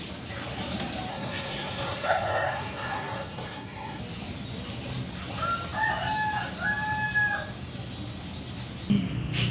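A bird calling faintly: a long call made of several held notes about five and a half seconds in, after shorter, weaker calls one and a half to two and a half seconds in.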